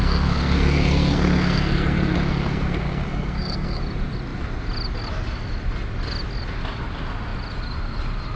Zhandong Rd., Luodong Township - the railway level crossing
Traffic Sound, In the railway level crossing, Trains traveling through, Insects sound
Luodong Township, Yilan County, Taiwan, 27 July